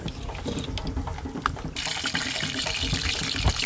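Corn-dough cheese empanadas deep-frying in hot oil: a steady sizzle with scattered small pops, the hiss growing stronger about one and a half seconds in.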